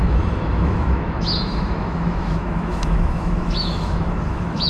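A small bird calling, three short high chirps, each a quick rising-and-falling note, over a steady low rumble with a faint hum.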